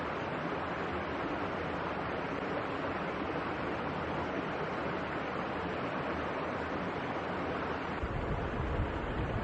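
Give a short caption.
Steady rushing of a fast mountain stream.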